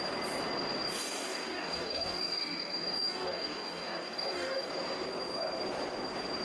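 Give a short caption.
R62-series subway train rolling into a sharply curved station, its wheels screeching against the rails over the running rumble.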